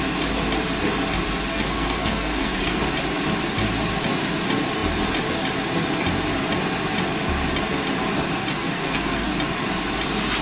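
Glassblowing bench torch flame hissing steadily while a glass blank is worked in it.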